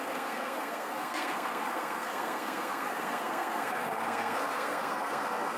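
Steady hissing noise of cooking at a street-food stall, with one sharp clank about one and a half seconds in and a lighter tap near the four-second mark.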